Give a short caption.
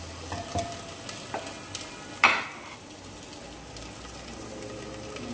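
Ginger-garlic paste and spices sizzling in ghee in a clay handi, being roasted while a wooden spoon stirs and now and then knocks against the pot. There is a steady sizzle.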